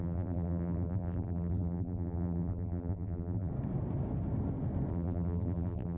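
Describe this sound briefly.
Airbus A330 cabin noise during the takeoff roll: a steady, loud rumble from the engines and runway, with a few light clicks.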